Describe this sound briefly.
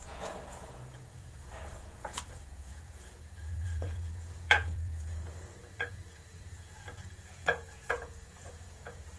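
Wooden rolling pin working thin samosa pastry on a floured worktop.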